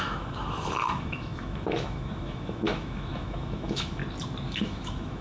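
Sipping and swallowing a carbonated energy drink from a glass, then tasting it with small mouth and lip clicks. There are about six short, quiet gulps and clicks, roughly one a second.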